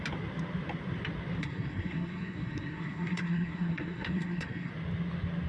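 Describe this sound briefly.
Irregular metallic clinks and taps of a hand tool working on the wiring and fittings in a car's engine bay, over a steady low hum.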